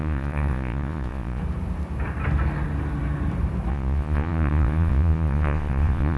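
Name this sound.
construction machinery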